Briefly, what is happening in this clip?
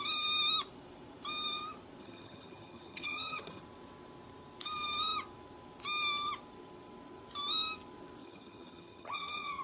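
A young kitten mewing repeatedly.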